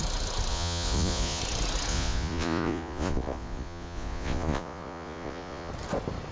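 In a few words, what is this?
car engine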